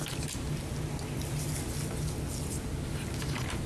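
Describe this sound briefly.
Small clicks and light scratches of a Phillips screwdriver turning out a laptop battery screw.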